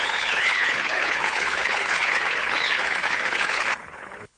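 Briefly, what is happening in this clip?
Live concert audience applauding, cheering and whistling.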